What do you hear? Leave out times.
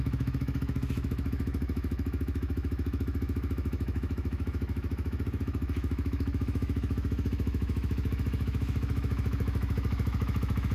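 Honda CBR125R's single-cylinder four-stroke engine idling steadily through a full Scorpion aftermarket exhaust.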